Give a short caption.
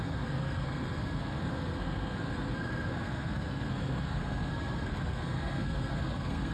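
Steady low rumble of a heavy diesel engine idling, from the truck-mounted crane, with a faint steady high tone above it.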